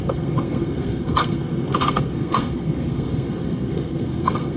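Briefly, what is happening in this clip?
Irregular light clicks and taps of fingers working a thin connector plug and small parts loose inside an opened Asus X441BA laptop, around its cooling fan and wi-fi card.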